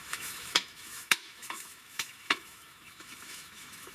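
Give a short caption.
Slatted wooden folding rack being unfolded.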